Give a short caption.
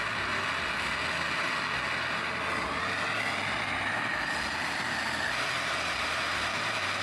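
Handheld gas torch burning steadily with a continuous hiss, its flame held on an aluminium tank to heat it for brazing.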